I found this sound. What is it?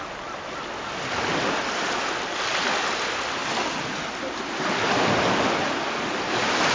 Soundscapes > Nature
Sea. Surf. Waves
Recorded that sound by myself with Recorder H1 Essential
Waves, Surf, Sea